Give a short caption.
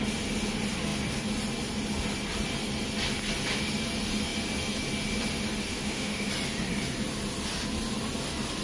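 Steady loud mechanical din of circular knitting machines running on a knitting mill floor, an even hum with a hiss over it.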